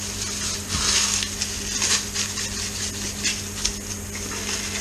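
Cling film crinkling and rustling in faint, irregular crackles as a seared fish loin is wrapped tightly in it and rolled between the hands, over a steady low hum.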